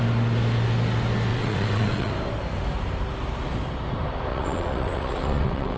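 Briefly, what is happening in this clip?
Heavy diesel engines running in a large metal warehouse.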